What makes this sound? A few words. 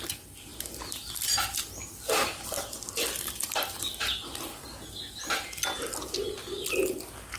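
bird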